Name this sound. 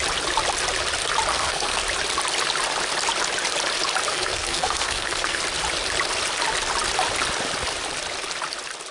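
stream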